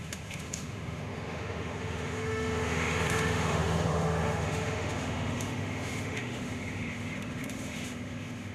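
A motor engine hum that swells about two and a half to four and a half seconds in and then slowly fades, with a few faint crackles from dry ground litter.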